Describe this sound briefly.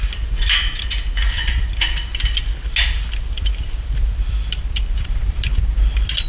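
Irregular metallic clinks and clanks of a climber's gear and hands against a steel lattice tower.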